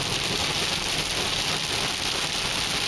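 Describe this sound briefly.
Heavy rain hitting a moving car's windshield and roof, with tyres on the wet road, heard from inside the car as a steady hiss.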